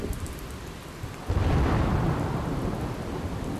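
Thunder rumbling over steady rain, with a louder roll of thunder starting about a second in.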